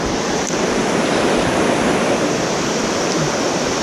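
Fast-flowing river water rushing steadily over a rocky riffle, with a single brief high click a little under a second in.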